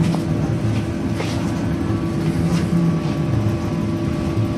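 Hyrel Hydra 3D printer's stepper motors moving the SDS-30 syringe dispensing head across the gantry, in several short moves over a steady tone, with a few light clicks.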